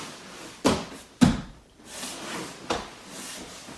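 Bodies and hands landing on a foam grappling mat during jiu-jitsu drilling: two sharp thumps about a second in, half a second apart, the second one louder, then a smaller knock near three seconds, with the rustle of gi cloth in between.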